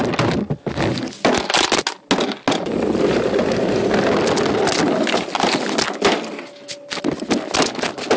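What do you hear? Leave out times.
Plastic toy Barbie Jeep tumbling and crashing on concrete: a run of loud knocks and clatters.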